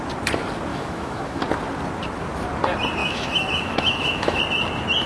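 A few sharp taps, then from about halfway a high, pulsing chirp from a small animal that repeats evenly without a break.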